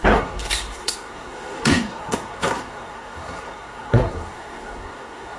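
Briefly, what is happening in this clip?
About seven sharp knocks and clatters of kitchenware, a colander being taken out and handled.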